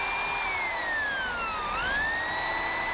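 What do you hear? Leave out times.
Electric drill with a 1/8-inch bit boring pilot holes in an RV screen door frame.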